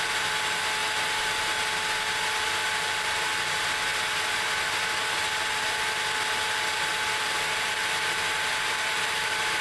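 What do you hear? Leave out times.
Clearaudio Double Matrix Professional record-cleaning machine running its vacuum suction to dry the record: a steady rush of air with a steady whine.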